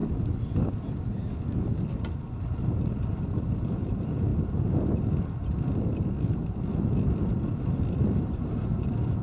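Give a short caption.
Steady low rumble of wind and road vibration, picked up by a handlebar-mounted GoPro camera on a bicycle riding along a city street.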